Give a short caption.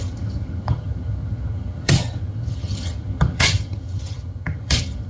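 A metal spoon clinking quickly against a ceramic bowl as raw eggs are beaten. After a break, a cleaver knocks several times on a cutting board while chopping garlic cloves, each stroke a sharp knock with a low thud.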